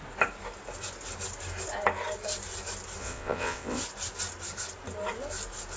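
Coriander being ground by hand on a flat stone grinding slab: a crusher scrapes and knocks against the stone in quick repeated strokes, starting about half a second in.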